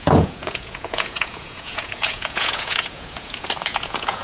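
Aluminium foil food pouch crinkling and rustling as it is handled and its contents are spooned out, with scattered small clicks and one soft knock about a third of a second in.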